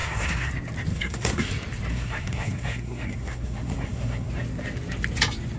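An animal panting, with a couple of light knocks near the end.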